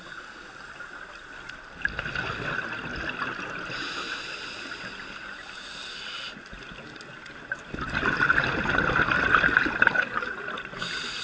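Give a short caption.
Scuba diver breathing through a regulator underwater.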